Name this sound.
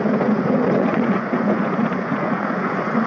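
propeller aircraft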